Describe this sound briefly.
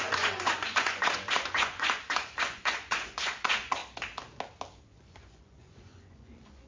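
Congregation applauding.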